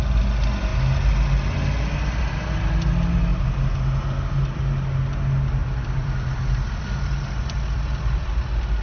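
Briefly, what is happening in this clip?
Steady low engine hum and road noise heard from inside a car creeping along in slow traffic; the hum shifts in pitch a few times.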